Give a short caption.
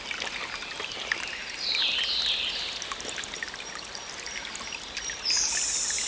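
Water trickling steadily, with wild birds giving six short, high calls.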